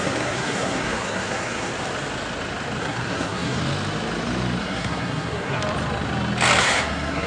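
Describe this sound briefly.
Street traffic noise with voices in the background, and Honda Tornado police motorcycles' single-cylinder engines running as the bikes pull away.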